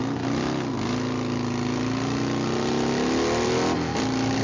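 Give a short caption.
Motorcycle engine revving hard again and again in a burnout, its pitch climbing and falling over the steady rushing noise of the spinning, smoking rear tyre.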